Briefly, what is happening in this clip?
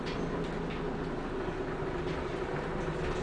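Scania bus diesel engine and drivetrain heard from inside the passenger saloon while under way.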